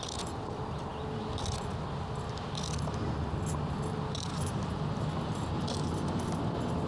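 Plastic food packaging rustling and crinkling in short bursts, about every second and a half, as food is unpacked.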